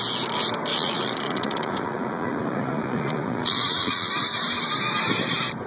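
Steady rushing wind and water noise on an open boat, with wind buffeting the microphone.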